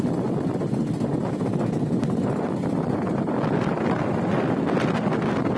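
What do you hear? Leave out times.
Sonalika tractor's diesel engine running steadily as it pulls a maize planter, mixed with heavy wind buffeting on the microphone.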